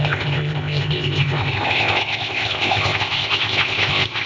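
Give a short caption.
Sharp ES-W500 single-tub washing machine running its wash cycle with water in the tub: the motor hum drops.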